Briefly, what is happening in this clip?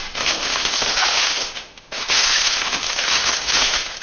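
Aluminium foil crinkling and crackling as it is peeled open by hand, in a long run of handling with a few short pauses.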